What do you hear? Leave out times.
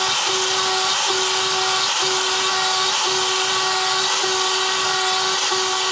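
A CNC router's trim-router spindle runs steadily with a high whine while an upcut bit carves concentric circular grooves into plywood, tearing up the surface veneer into ragged chips.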